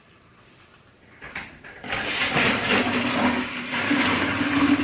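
Beer wort poured from a stainless steel brew pot into a glass fermenter jar. It splashes steadily from about two seconds in, with a hollow note that rises slightly as the jar fills.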